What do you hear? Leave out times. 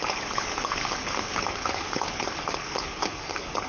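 A small group of people clapping by hand.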